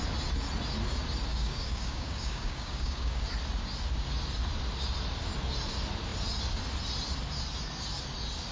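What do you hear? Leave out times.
Summer insects calling steadily in the park's trees, high and continuous, with a fast repeating pulsed call and some bird calls over a low rumble.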